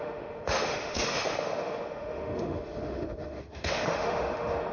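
Shotgun reports on a clay range, each followed by a long echoing tail: two sharp shots about half a second apart near the one-second mark, the second the louder, and a third about four seconds in.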